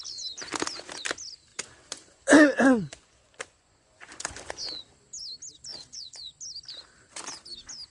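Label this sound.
birds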